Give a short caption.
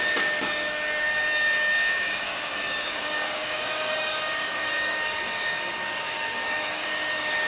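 KEN electric rotary polisher running steadily with a high, even whine, its pad buffing a car side window with glass-polishing compound.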